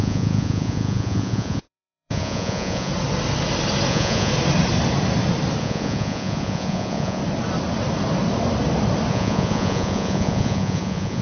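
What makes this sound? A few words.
ambient noise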